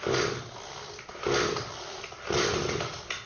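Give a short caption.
Brush cutter's small engine pull-started with a few tugs on the recoil starter.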